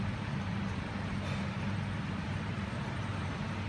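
Steady low mechanical hum and rumble, even in level throughout.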